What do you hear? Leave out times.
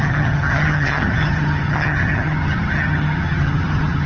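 Crawler crane's engine running steadily under load as it hoists a mechanical rock grapple, with a faint shifting whine and metallic clanks.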